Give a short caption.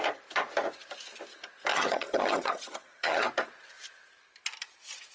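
Ratchet wrench with a 10 mm socket clicking as it undoes an ignition coil bolt.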